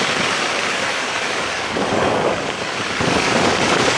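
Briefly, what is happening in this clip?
Rushing roar of stacked Dynakite stunt kites sweeping through the air on their lines.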